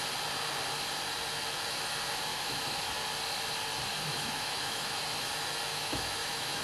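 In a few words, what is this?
film projector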